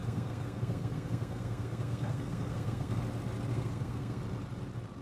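Light single-engine propeller airplane's piston engine running steadily, a low even hum that eases off slightly near the end.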